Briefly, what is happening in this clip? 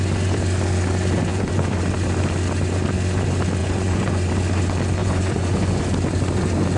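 Long-tail boat's engine running steadily under way, a loud, constant low drone, with wind buffeting the microphone.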